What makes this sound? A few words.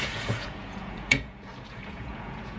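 tap water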